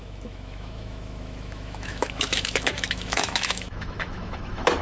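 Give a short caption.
Hard plastic toys, a transforming robot truck and building bricks, cracking and snapping as they break under a slowly rolling car tyre. The crackling comes in several bouts of dense snaps.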